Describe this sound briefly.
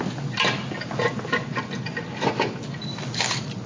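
Light metallic clinks and knocks, scattered irregularly, as the two halves of an aircraft engine crankcase are handled and worked together over the crankshaft and camshaft.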